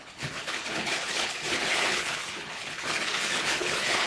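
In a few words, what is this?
paper wrapping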